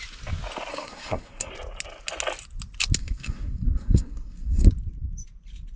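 Carabiners and cams on a climbing harness rack clinking and jangling in a run of sharp metallic clicks, over low thumps and scuffs of movement.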